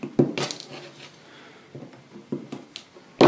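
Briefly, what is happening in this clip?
Battery cells and a pair of side cutters being handled on a desktop: scattered light clicks and knocks.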